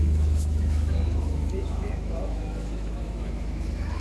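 Busy pedestrian street ambience: a steady low rumble that fades after about two seconds, under faint voices of passers-by.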